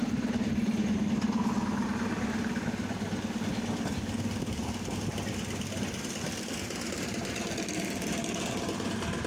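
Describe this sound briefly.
ER9T electric multiple unit pulling away: a steady low hum.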